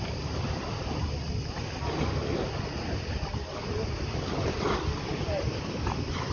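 Seaside ambience: small waves washing on a sandy shore, wind buffeting the microphone, and indistinct voices of people close by, briefly a little louder about four and a half seconds in.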